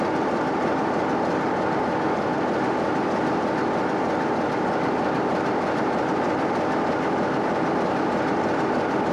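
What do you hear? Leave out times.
Class 47 diesel locomotive's Sulzer engine idling steadily close by, an even, unchanging mechanical drone.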